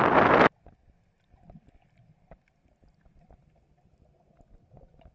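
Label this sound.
wind noise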